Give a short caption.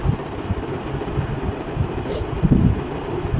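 Graphite pencil scratching on sketchbook paper in irregular shading strokes, with the paper shifting as the sketchbook is turned.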